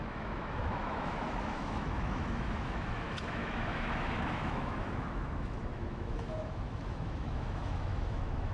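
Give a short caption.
City street traffic heard from a moving bicycle.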